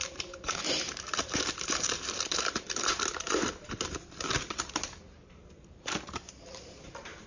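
Foil trading-card pack being torn open and crinkled by hand: a dense crackle of foil for about five seconds, then a shorter rustle about a second later.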